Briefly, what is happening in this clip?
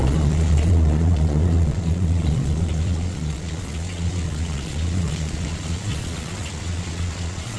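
Heavy rain pouring steadily.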